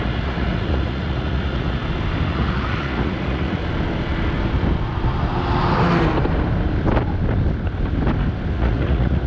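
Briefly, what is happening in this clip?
Motorcycle riding at speed on a highway: steady engine and wind rush on the microphone.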